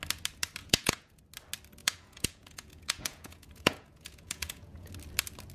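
Wood fire in a fireplace crackling, with irregular sharp pops and snaps from the burning logs.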